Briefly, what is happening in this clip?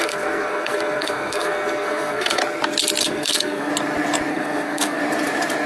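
Light clicks and taps of small objects being handled over a steady hum.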